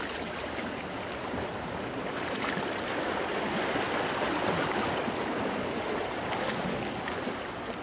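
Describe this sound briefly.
Sea water splashing as a hooked bluefish thrashes at the surface beside the rocks.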